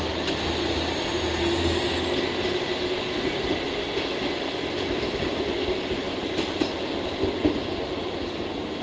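Two-car KiHa 47 diesel railcar set pulling away down the line, its engine and wheels on the rails running steadily as it recedes. A low engine hum drops out about two and a half seconds in, and a couple of faint knocks come near the end.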